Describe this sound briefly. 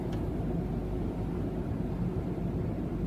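Airliner cabin noise.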